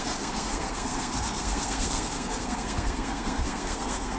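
A dark crayon shading on paper, rubbed back and forth in quick, even strokes with a steady scratchy sound.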